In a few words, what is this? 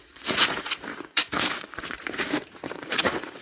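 footsteps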